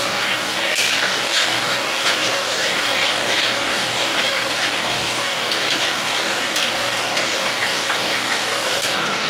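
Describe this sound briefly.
Oyster fritters and fish deep-frying in a large wok of hot oil, sizzling and bubbling steadily, with a few sharp clinks of metal tongs and utensils.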